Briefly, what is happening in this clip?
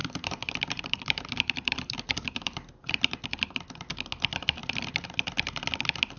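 Typing on a Standard Keys TWS split ergonomic mechanical keyboard with stock DD switches, MT3 keycaps and an integrated plate in a plastic case: a steady run of scratchy, pingy keystrokes.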